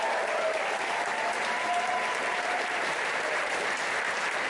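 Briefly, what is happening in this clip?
Audience applauding and cheering.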